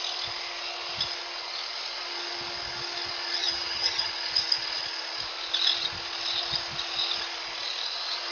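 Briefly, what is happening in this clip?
Handheld electric polisher with a diamond polishing pad grinding a concrete countertop.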